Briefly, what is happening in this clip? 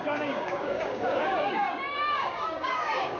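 Several people talking at once near the microphone, overlapping chatter with no clear words.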